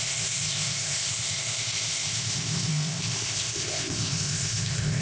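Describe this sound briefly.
Glaze and fat dripping off a bacon bomb onto the hot charcoal of a kettle grill with no drip pan, sizzling with faint crackles while it is brushed with glaze.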